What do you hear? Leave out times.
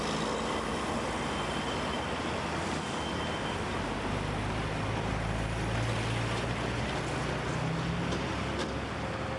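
City street traffic: cars and other motor vehicles passing in a steady wash of road noise.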